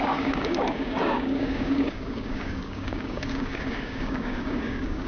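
Mountain bike rolling along a dirt singletrack: steady tyre and riding noise, with a few sharp clicks about half a second in.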